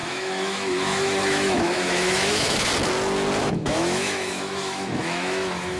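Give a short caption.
Supercharged GM LS V8 in a Holden Commodore burnout car, held at high revs with the throttle pumped up and down while the rear tyres spin.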